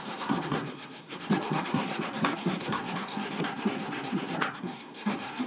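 Scotch-Brite scouring pad, wet with a CLR and water mix, scrubbed by hand in quick back-and-forth strokes over a rusty painted metal body panel, a steady scratchy rubbing as the surface rust is scoured off. It stops just before the end.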